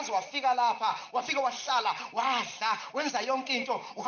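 A man's voice preaching in quick, rising-and-falling phrases.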